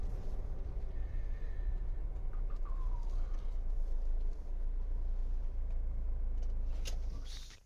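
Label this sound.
motorhome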